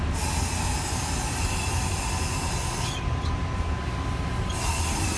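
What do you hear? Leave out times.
Philippine National Railways diesel train running with a steady low rumble.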